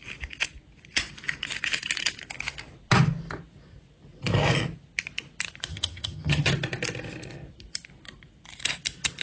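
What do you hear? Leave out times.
Small plastic dolls and their soft plastic snap-on dresses handled by hand: irregular clicks and taps, with short bursts of scratchy rustling as dresses are pulled off and dolls are set down on a table.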